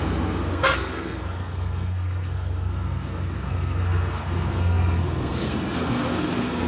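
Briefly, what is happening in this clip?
Large diesel truck engine idling with a steady low hum.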